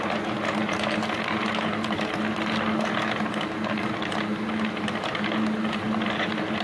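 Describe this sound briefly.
Laser-cut wooden marble machine running: a steady electric-motor hum under a constant, irregular clatter of steel ball bearings rolling, hopping and dropping along the wooden tracks and steps.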